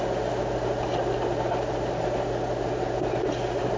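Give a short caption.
Graphics card box being handled and closed.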